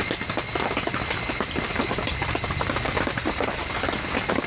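Night-time insect chorus, a steady high-pitched hiss, over dense irregular ticks and pops.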